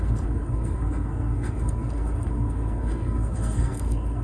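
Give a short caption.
Screwdriver turning the carburetor mounting screws on a cut-off saw: faint scattered clicks and small metal scrapes over a steady low hum, with a few short high chirps that fall in pitch.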